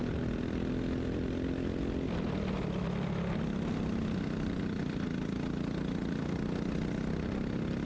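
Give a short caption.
Racing kart engine running hard through laps, its pitch climbing on the straights.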